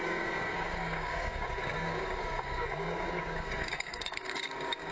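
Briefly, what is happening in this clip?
Locost race car's engine running hard under load, heard from the open cockpit: its note climbs steadily, broken by a few brief dips as the gears change, over steady wind and road noise.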